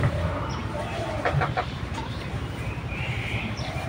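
Broiler chicken clucking quietly, a few short low clucks, just after a sharp knock at the very start.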